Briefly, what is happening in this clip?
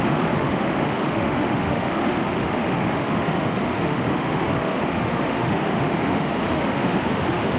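Rushing whitewater of a creek in flood, a steady loud noise of water pouring through rapids.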